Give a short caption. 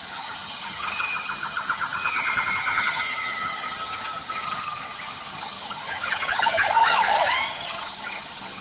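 Nature ambience: birds calling and trilling over a steady high insect drone.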